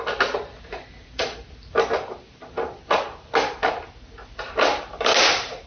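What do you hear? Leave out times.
Hands rubbing, scraping and pressing a plastic colour filter cover onto the rim of an 18-inch LED ring light.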